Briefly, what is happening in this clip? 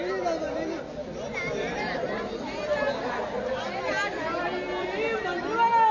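Many people talking at once.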